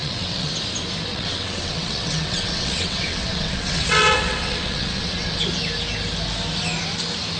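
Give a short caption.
Steady low hum of city background noise.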